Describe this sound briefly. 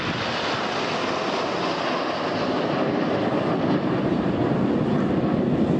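Display aircraft's engine noise, a steady rushing drone that builds gradually louder as it approaches.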